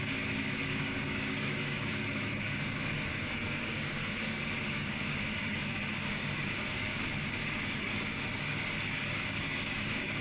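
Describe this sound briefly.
Car engine running steadily at track speed, heard from an onboard camera with wind and road noise.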